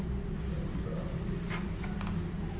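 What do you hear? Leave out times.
A few faint, scattered clicks of a computer mouse over a steady low hum.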